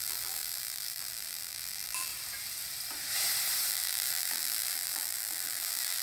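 Chopped onions sizzling in hot oil in an open pressure cooker, stirred with a wooden spatula. The sizzle gets louder a little past three seconds in.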